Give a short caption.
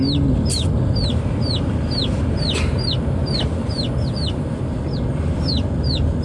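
Chicken peeping over and over inside a moving car.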